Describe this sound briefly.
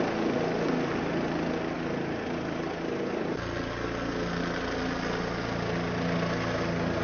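Helicopter in flight.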